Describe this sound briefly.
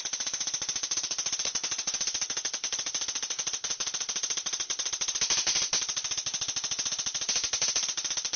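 High-voltage sparks crackling in a loud, continuous rapid rasp with a steady hiss, as a neon-sign-transformer-driven 60 Hz resonant circuit arcs at the clip leads and coil taps.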